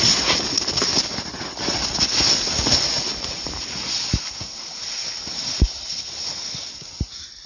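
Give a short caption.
Crunching in snow and knocks from a handheld phone camera being moved and handled.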